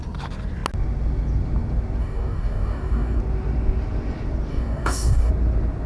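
A fishing slingshot loosed at the pond: a short sharp snap-and-splash burst about four and a half seconds in, over a steady low outdoor rumble, with a single click about half a second in.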